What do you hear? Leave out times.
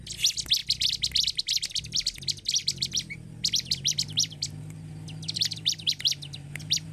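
Bar-winged prinia (ciblek) singing.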